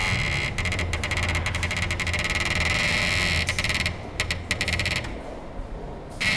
Poznań, downtown, imperial castle, coatroom in a stairwell - door solo
while waiting for company, i performed a short solo :) with the door of a coatroom, interesting acoustics of the stairwell
Poznań, Poland, September 2010